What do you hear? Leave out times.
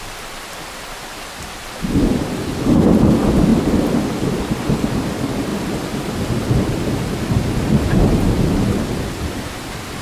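Thunder over steady rain.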